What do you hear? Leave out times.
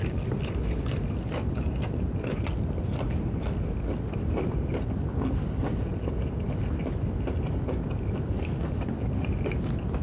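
Biting into and chewing a crispy fried chicken drumstick, the crust crunching and crackling in many small sharp clicks, with a few louder crunchy bites along the way.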